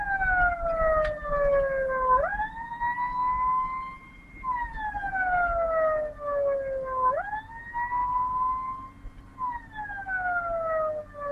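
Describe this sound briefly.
Ambulance siren wailing.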